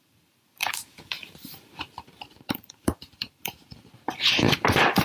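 Handling noises from a picture book being lowered and put aside: scattered small clicks and paper rustles starting about a second in, then a louder rustle and a knock near the end.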